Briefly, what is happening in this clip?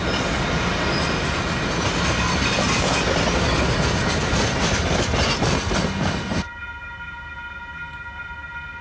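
A train passing close by.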